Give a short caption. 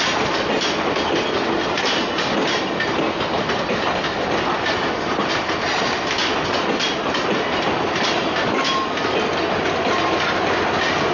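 EMD GP30 diesel locomotive passing.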